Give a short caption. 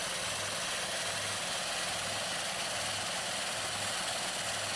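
Engine-driven soil screening machine running steadily.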